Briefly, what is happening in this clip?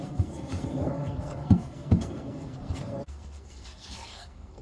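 Rubbing and scraping of cooking utensils against pans.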